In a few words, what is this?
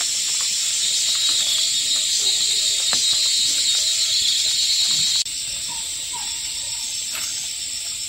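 insects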